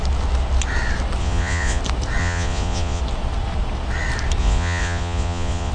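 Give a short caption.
Guinea pigs chewing fresh greens close to the microphone: scattered crisp crunching clicks over a steady low hum.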